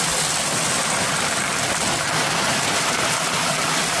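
Gravel pouring from a plastic bag into a metal bucket around a wooden post: a steady rush of small stones hitting the bucket and each other.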